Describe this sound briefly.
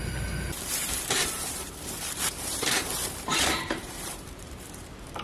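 Assorted kitchen knocks and clatter.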